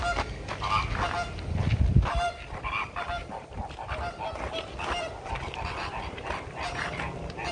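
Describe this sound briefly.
A flock of flamingos honking: many short calls overlapping one another.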